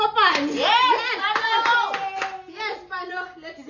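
Excited voices whooping and exclaiming with pitch sliding up and down, over a few scattered hand claps.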